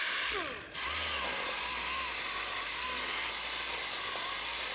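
An 8-inch orbital sander running against short-strand fibreglass body filler, grinding it down with coarse paper. The tool runs steadily, dips briefly about half a second in, then carries on.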